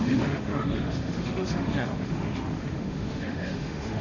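Indistinct, overlapping voices of several people close by, over the steady low rumble of an airport terminal hall.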